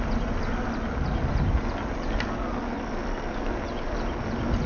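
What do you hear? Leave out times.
Wind buffeting the microphone while an Atlas Bravo bicycle is ridden at speed on a paved road, over steady tyre noise, with scattered small clicks and rattles from the bike.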